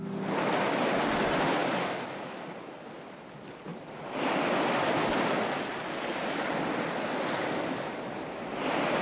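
Storm wind and surging sea waves, swelling three times about four seconds apart, then cutting off suddenly near the end.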